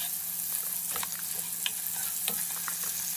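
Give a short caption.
Chopped tomatoes tipped into hot oil in a nonstick wok, sizzling loudly while a spatula stirs with many small clicks and scrapes.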